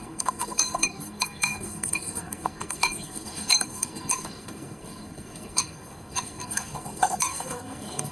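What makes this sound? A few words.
fork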